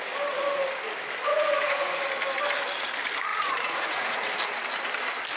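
Large-scale model train running along the layout's track, with a light clicking rattle from its wheels that is densest between about one and a half and three and a half seconds in. Distant voices in a hall are mixed in.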